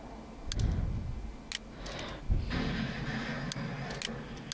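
Computer mouse button clicking, about five or six separate sharp clicks spread over several seconds, over faint low room noise.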